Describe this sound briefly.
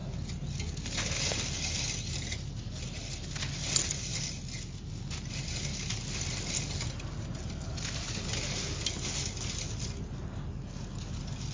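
Dry sand-cement lumps crushed and crumbled by hand, grit and dust pouring through the fingers onto a wire grate.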